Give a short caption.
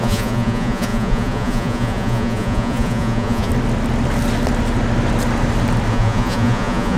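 Street traffic: a steady low hum.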